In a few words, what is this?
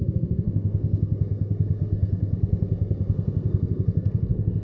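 motorcycle engine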